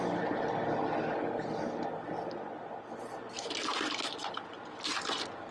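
Food being handled as slices of deli chicken breast are laid over crisp lettuce on a tortilla: two short crunchy crinkles, about three and a half and four and a half seconds in, over a low steady hum.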